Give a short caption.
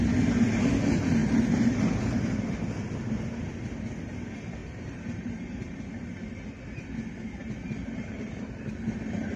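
Express train's passenger coaches passing at speed.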